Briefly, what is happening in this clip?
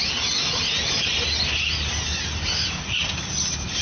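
Small electric motors and gear drivetrains of 1/24-scale RC rock crawlers whining steadily, the pitch rising and falling with the throttle as they climb, with scattered clicks and scrapes of tyres on rock.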